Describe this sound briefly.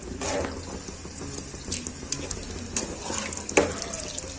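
Plastic slotted spatula stirring boiled cabbage and potatoes in their watery cooking liquid in a pan: wet sloshing with a few short scrapes and taps against the pan.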